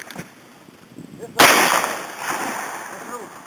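A single shotgun shot about one and a half seconds in, very loud and sudden, its report dying away over about a second.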